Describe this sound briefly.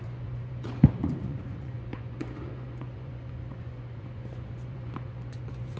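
Tennis ball hits echoing in an indoor court.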